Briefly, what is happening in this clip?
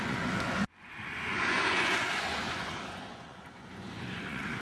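Thunder from a severe supercell rumbling in several long rolls.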